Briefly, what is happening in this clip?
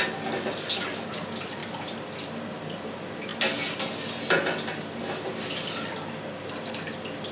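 Whey trickling and splashing as cheese curds are scooped from a stainless-steel vat into a plastic mould and drain through a perforated steel tray. Now and then the scoop knocks or scrapes against the steel.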